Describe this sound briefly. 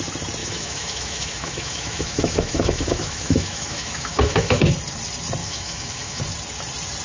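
The pump dispenser of a nearly empty conditioner bottle clicking and knocking in scattered bursts as it is pumped and handled.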